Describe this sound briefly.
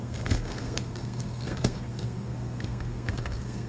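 Scattered small metallic clicks and taps of brass tweezers and a tiny watch balance wheel against the steel plate of a staking tool, over a steady low hum.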